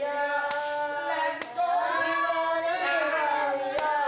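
A female voice singing unaccompanied, holding long notes that slide up and down without clear words. Two sharp clicks cut in under the singing, the first just under a second in and the second about a second later.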